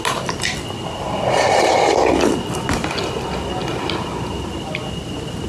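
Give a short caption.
Close-up eating sounds: wooden chopsticks and a plastic container clicking and knocking, a few soft mouth sounds.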